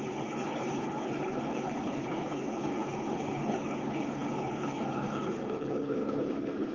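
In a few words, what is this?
tractor engine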